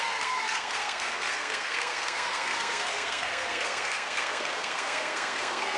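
Sustained applause: many people clapping their hands at once, steady and dense throughout.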